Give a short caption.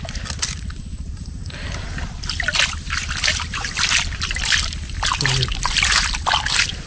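Crab tongs working in wet mud beside a mud crab: scattered sharp clicks and wet crackles over a steady low rumble.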